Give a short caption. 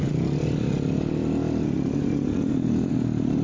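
Honda Supra underbone motorcycle's engine running under load, its revs rising and falling with the throttle as it is ridden along a rough dirt trail, with other motorcycle engines running close ahead.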